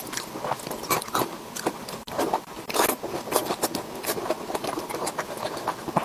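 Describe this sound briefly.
Eating sounds: wet biting, chewing and lip smacks on soft, oily food in chili sauce, heard as a dense run of small clicks and squelches. Gloved hands tear and squeeze the food.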